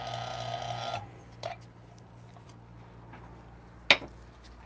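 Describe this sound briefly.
Turin DF64P grinder with new Gorilla Gear flat burrs grinding through a small batch of coffee beans to purge the burrs ahead of a dose.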